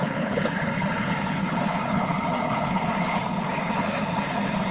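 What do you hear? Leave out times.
A 38,000 BTU LP gas burner in a smoker's firebox running: a steady rumble with a faint hiss above it.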